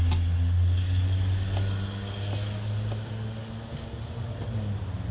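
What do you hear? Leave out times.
A motor vehicle engine running with a loud, low drone.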